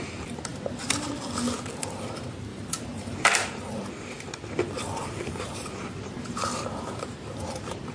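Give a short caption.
Close-miked biting and chewing of crispy, soft chunks of humidifier-grown freezer frost: a run of sharp crunches.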